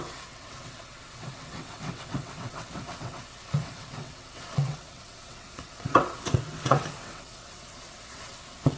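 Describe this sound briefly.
Spatula stirring and scraping scrambled eggs and chicken sausage around a metal frying pan, in irregular strokes over a faint steady sizzle.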